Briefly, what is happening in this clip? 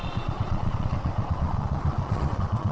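Royal Enfield Meteor 350's single-cylinder engine running with a low, steady beat.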